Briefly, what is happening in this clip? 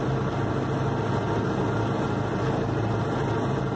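Universal 650 tractor's four-cylinder diesel engine running steadily, heard from inside the cab.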